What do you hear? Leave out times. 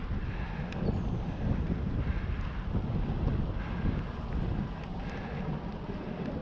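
Wind buffeting a GoPro 7's microphone on a moving bicycle: a steady, gusting rumble with bike and tyre noise from riding a wet paved trail underneath.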